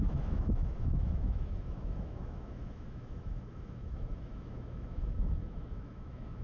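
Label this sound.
wind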